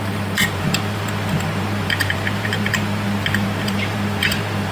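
A series of clicks and quick ticks from computer input while navigating slides: one sharp loud click about half a second in, then scattered lighter ticks, some in quick little clusters. A steady low electrical hum runs underneath.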